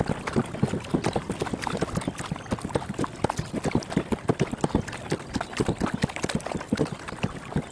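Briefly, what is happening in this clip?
Kayak paddle strokes splashing and dripping, sped up into a rapid, unbroken patter of water sounds.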